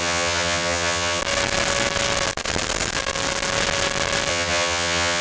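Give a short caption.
Align T-Rex 500 electric RC helicopter in flight, heard through its onboard keychain camera: a loud, steady whine over heavy wind and rotor-wash noise, its pitch dipping briefly a few times as the helicopter manoeuvres.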